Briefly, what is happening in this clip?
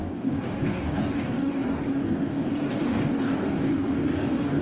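Freight cars of a long mixed freight train rolling past close by: a steady rumble of steel wheels on the rails with clacking as the wheels pass over rail joints.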